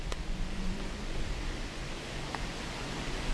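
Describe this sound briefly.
Strong wind rushing through the woods and buffeting the microphone, a loud gusting hiss with a heavy low rumble. A few faint sharp ticks come through it.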